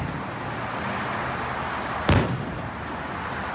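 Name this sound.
fireworks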